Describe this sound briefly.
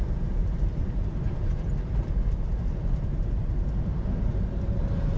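Semi truck driving: a steady low drone of engine and road noise, with a few brief louder swishes along the way.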